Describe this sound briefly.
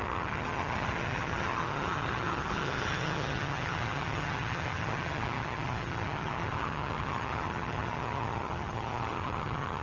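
Road traffic noise heard from above.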